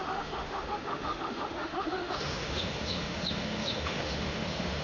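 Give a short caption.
Chickens clucking faintly.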